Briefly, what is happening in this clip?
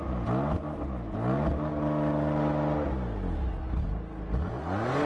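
BMW M2 Competition's S55 3.0-litre twin-turbo inline-six being revved through its exhaust: a series of rev blips, rising and falling in pitch.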